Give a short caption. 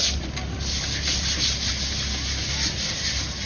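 Several hand tools scraping and scrubbing old paint off an elephant statue, a continuous rasping of many quick overlapping strokes, as the surface is stripped for repainting.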